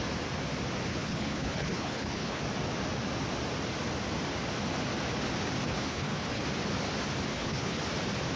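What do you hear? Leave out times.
Heavy North Sea storm waves breaking against and over a stone harbour pier: a continuous rush of surf and spray that holds steady throughout. Strong wind blows through it.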